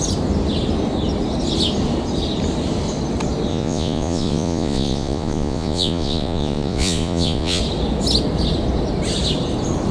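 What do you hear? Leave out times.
Small birds chirping again and again over a steady low rumble from a freight train of loaded car-carrier wagons rolling away along the track.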